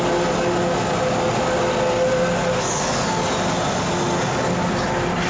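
MTR M-Train metro train standing at an underground platform, its equipment giving a loud, steady hum over an even rumble. A brief high falling whine comes about two and a half seconds in, and a short clatter near the end as the doors shut.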